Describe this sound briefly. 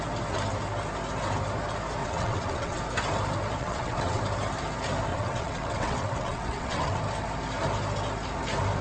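David Brown 990 diesel tractor running steadily under load, pulling a New Holland 311 small square baler as it picks up and packs hay.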